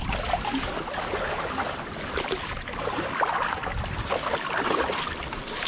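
Shallow marsh water splashing and sloshing as people wade through it and work at clumps of floating vegetation, with many short crackles and drips throughout.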